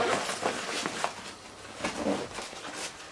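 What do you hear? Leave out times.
Helikon-Tex Essential Kit Bag being handled in the hands: irregular fabric rustles and scuffs.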